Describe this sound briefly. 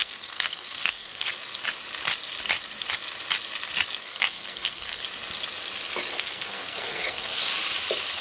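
Diced chicken and onion sizzling in hot oil in a pan, a steady frying hiss.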